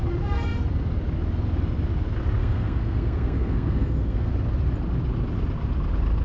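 Motorcycle engine running with road and wind noise as the bike rides slowly over a rough dirt road. A vehicle horn sounds briefly near the start.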